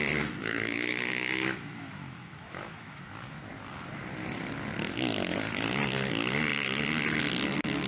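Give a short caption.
Motocross bike engines revving hard and falling back as riders pass one after another, the pitch climbing and dropping with each throttle change.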